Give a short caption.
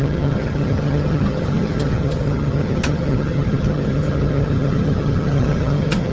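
Fendt 412 Vario tractor's diesel engine running steadily under load, heard from inside the cab.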